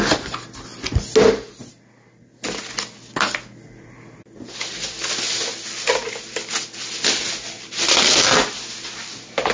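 Unboxing handling noises: a cardboard box being opened and handled with scattered knocks, the loudest a sharp knock about a second in, then a plastic bubble-wrap sleeve crinkling and rustling as it is pulled off the keyboard, loudest a couple of seconds before the end.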